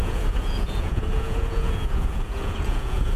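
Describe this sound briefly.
Farm tractor engine running under load as it drags a disc plough through a flooded, muddy paddy: a steady low rumble with a constant whine.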